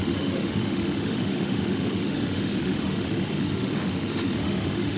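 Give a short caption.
Steady, low rushing cabin noise of a jet airliner in flight.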